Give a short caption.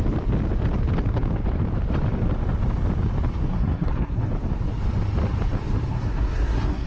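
Heavy wind buffeting on the action camera's microphone over the steady running of a Royal Enfield Himalayan's 411 cc single-cylinder engine while riding.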